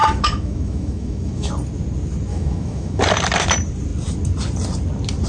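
Small metal hardware clinking and rattling in the hands: two sharp clicks near the start, then a short, dense jingling rattle about three seconds in.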